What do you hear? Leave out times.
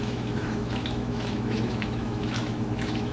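Spoon mixing hot elbow macaroni with beaten egg and melting cheese in a pot.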